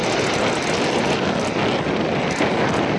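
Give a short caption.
Qantas Boeing 747-400's four jet engines at takeoff thrust as it climbs out past.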